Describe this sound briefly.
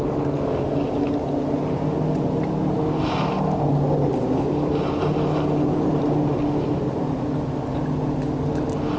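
A small fishing boat's motor humming steadily.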